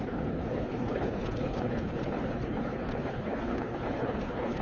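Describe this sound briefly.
Steady road noise inside a moving car's cabin.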